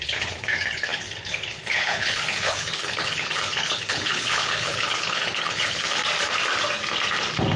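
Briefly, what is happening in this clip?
Whole boiled eggs sizzling in hot mustard oil in a steel kadai.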